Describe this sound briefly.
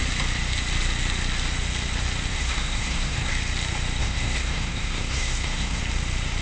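Marinated steaks sizzling steadily on a hot cast iron grill pan while metal tongs turn them.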